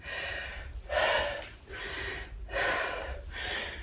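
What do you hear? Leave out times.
A woman breathing hard and rhythmically while doing dumbbell squat presses.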